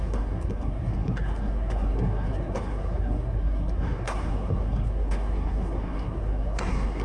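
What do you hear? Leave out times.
Long women's doubles badminton rally.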